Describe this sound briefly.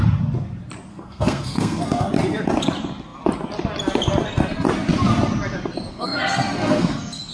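Futsal ball being kicked and bouncing on the court, repeated sharp knocks at irregular intervals, mixed with indistinct shouts of players in a large hall.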